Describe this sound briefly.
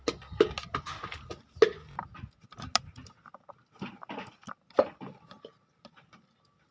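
Knife cutting a hand-held vegetable into chunks that drop onto a steel plate.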